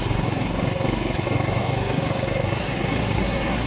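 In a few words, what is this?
scooter engine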